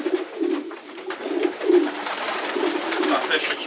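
Racing (homing) pigeons cooing in a loft, a run of repeated low, rolling coos overlapping one another.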